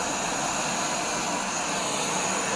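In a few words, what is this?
blowtorch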